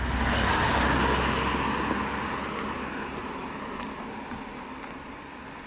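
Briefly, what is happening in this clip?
A car passes close by on an asphalt road.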